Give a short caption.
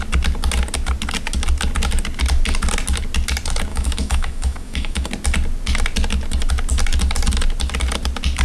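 Steady typing on a low-profile 40% ortholinear keyboard (Boardsource Technik) with tape-modded, lubed Kailh Choc-type Purpz switches under MBK low-profile keycaps. It makes a rapid stream of keystroke clicks.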